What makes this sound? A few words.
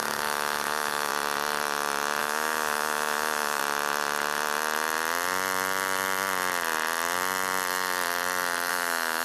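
model engine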